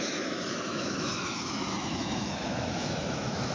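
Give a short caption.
The four Jets Munt 160 gas turbines of a 1/5 scale Avro Vulcan model running at high power, a loud jet rush whose tone sweeps and shifts as the aircraft climbs away.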